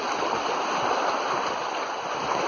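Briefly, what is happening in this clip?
Lake water lapping and splashing in a steady, even wash.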